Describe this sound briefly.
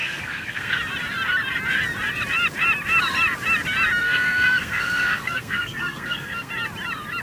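Many birds calling at once, a dense overlapping chatter of short chirps and squeaks, over a low steady rumble of city noise.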